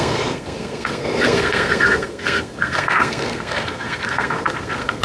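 Hard plastic toy parts being handled and fitted, with light clicks and rustling. A single loud, sharp click or knock near the end.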